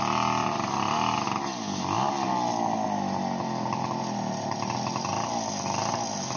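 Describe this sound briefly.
Two-stroke chainsaw running, its engine speed rising and falling over and over.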